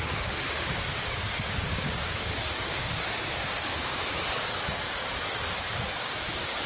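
Small waves washing and breaking in shallow water along the shore, with wind buffeting the microphone as a steady low rumble.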